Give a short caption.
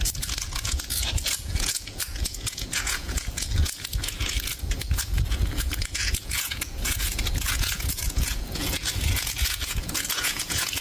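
Gold foil wrapper of a Ferrero Rocher chocolate crinkling and crackling as it is peeled open by hand, with a fluted paper cup being pulled away.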